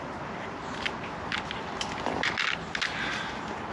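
Plastic spool of braided leader line being handled while line is pulled off it: a scattering of short crackles and clicks, most of them between one and three seconds in.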